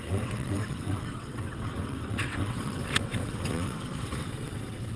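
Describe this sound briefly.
Snowmobile engines idling, a low steady rumble.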